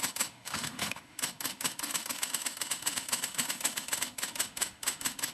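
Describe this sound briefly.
IBM Model C electric typewriter typing a rapid test run of capital letters: its power-driven typebars strike the platen in a fast, even clatter over the steady hum of the running motor.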